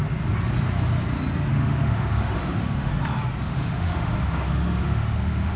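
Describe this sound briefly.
Steady low background rumble.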